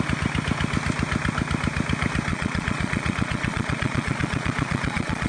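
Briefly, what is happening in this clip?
Single-cylinder diesel engine of a Kubota two-wheel walking tractor running steadily with a rapid, even chugging, while the tractor is stuck in deep paddy mud with its cage wheels churning.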